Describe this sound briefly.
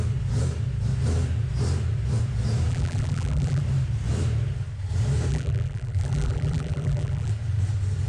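Chevrolet Opala Gran Luxo's engine running with a deep, steady exhaust rumble as the car is driven slowly out and back, its level dipping briefly a few times. The engine is still warming up after the car stood for about 20 days.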